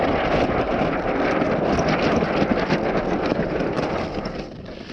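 Wind buffeting the microphone and water washing along the hull of a Hobie Adventure Island sail kayak under sail in shallow water; the noise eases off near the end.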